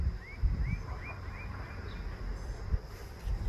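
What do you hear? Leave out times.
Outdoor dawn ambience.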